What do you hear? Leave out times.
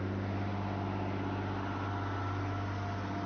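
A steady low motor hum.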